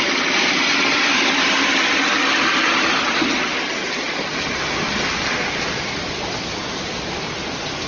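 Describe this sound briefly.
Heavy rain falling on a street, pavement and grass: a steady hiss.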